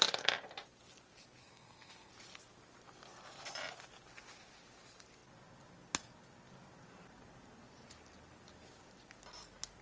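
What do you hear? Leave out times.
Small handling sounds at a model-making bench: light clicks and taps of tiny metal parts and tools on a cutting mat.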